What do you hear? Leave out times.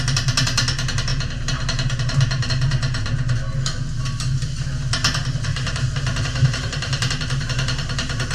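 Steady low hum of kitchen ventilation over a teppanyaki griddle.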